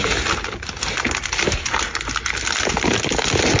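Plastic packaging crinkling and crackling as it is handled, in irregular small crackles.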